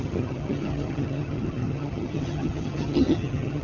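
Inside an R142A subway car running on elevated track: a steady rumble of wheels on rails with scattered clacks, one louder a little past three seconds in.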